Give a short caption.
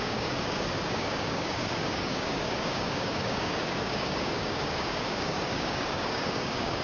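Steady rushing wind noise from airflow over the onboard camera's microphone on a fixed-wing FPV plane in level flight, with a faint, steady high-pitched whine above it.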